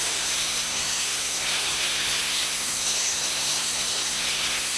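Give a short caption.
Plasma cutter hissing steadily as it cuts through the old welded steel bracket on the mower deck.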